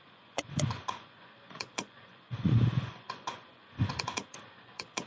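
Computer keyboard and mouse clicking: about a dozen sharp, irregularly spaced clicks with a few soft low thumps among them.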